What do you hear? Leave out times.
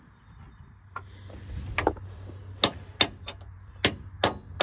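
Hammer striking a steel punch driving a pin at a dump truck's hydraulic hoist cylinder.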